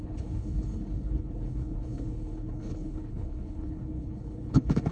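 Steady low hum of a car moving slowly through a parking lot, heard from inside the cabin. A short voice-like sound comes near the end.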